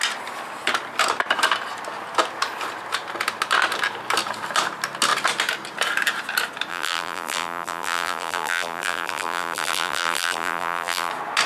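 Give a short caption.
Handling of a plastic toy case being taken apart with a small screwdriver.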